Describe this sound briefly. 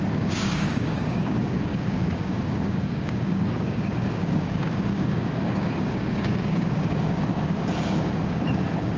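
Double-stack intermodal container well cars rolling past, with a steady rumble and rattle of wheels on rail.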